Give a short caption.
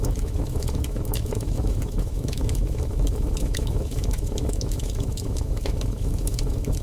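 Campfire crackling, with frequent irregular sharp pops over a steady low rumble.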